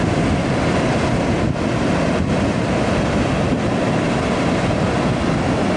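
Heavy ocean surf: big waves breaking and white water rushing over a rocky shore in one continuous loud roar.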